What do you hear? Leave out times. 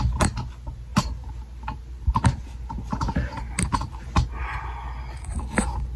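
Handling noise from a camera being fiddled with and propped up.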